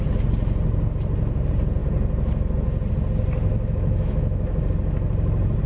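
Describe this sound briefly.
MAZ-206 city bus driving, heard from on board: steady engine and road rumble with a steady whine and occasional light rattles.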